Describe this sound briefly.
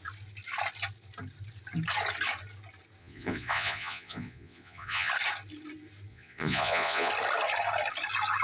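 Hands swishing chopped bottle gourd leaves in a basin of water and lifting out dripping handfuls: a string of separate splashes and drips.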